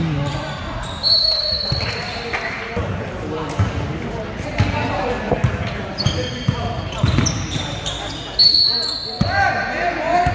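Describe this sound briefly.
Basketball game in a gym: a ball bouncing on the hardwood floor among players' and spectators' shouts and chatter, echoing in the large hall.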